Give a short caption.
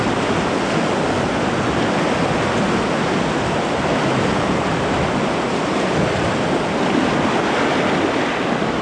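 Loud, steady rush of white-water rapids churning around an open canoe, with no letup.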